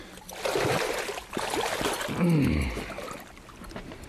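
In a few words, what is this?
fish splashing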